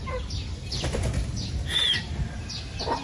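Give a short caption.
Scattered calls from a small farmyard flock of geese and chickens.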